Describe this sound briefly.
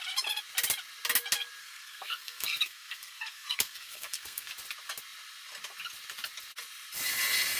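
Work noise from fitting a solid oak stair tread: scattered clicks, knocks and scraping of tools and wood being handled.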